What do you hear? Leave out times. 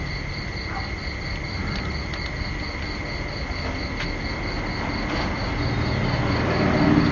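Outdoor insects chirping steadily.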